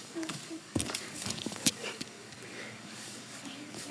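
Handling noise from a handheld tablet being swung about: a few sharp knocks and clicks, the loudest about a second in and just before the two-second mark, over a quiet room.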